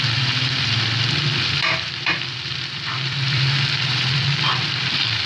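Chopped tomatoes and green chillies sizzling in a non-stick frying pan while a metal spoon stirs them, with two sharp knocks of the spoon against the pan about two seconds in.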